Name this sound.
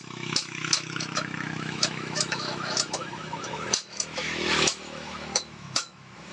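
hammer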